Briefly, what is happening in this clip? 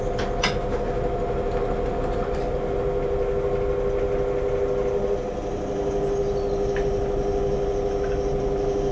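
An engine running with a steady, even drone.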